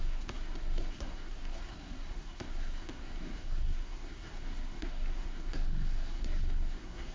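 A stylus tapping and scratching on a tablet screen during handwriting, heard as a string of irregular short clicks, over a steady low hum.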